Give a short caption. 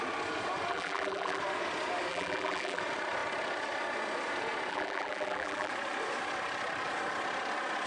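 Four-blade military helicopter flying low overhead: a steady turbine whine of several tones over the rotor noise.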